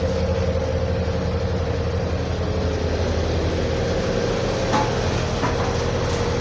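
Diesel engine of a 2004 Blue Bird All American bus idling steadily while driving the air-conditioning compressor, heard from inside the bus cabin as a steady low drone with a steady higher hum over it.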